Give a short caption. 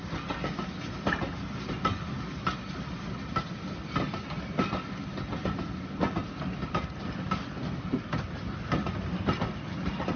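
Steam-hauled passenger train of coaches rolling past at close range, with Bulleid Pacific steam locomotives at front and rear: a steady rumble with the wheels clicking over and over.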